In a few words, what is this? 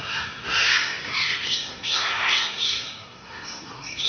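parrot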